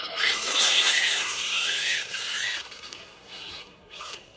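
Radio-controlled rally car's motor whining, rising and falling in pitch again and again, over a loud rushing noise. After about three seconds it drops away to a quieter background with a few sharp clicks.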